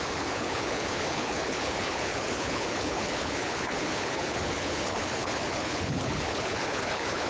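Steady rush of a stream flowing over a rocky bed. A few faint clicks and a short low thump about six seconds in.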